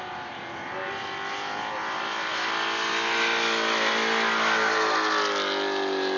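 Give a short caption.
Two cars powerskidding one after the other, both engines held at high revs while the rear tyres spin.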